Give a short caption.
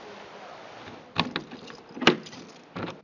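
A ring of keys jangling and clicking, ending in a key pushed into and turned in a door lock.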